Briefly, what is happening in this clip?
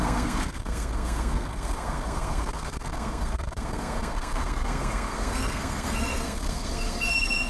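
City street traffic.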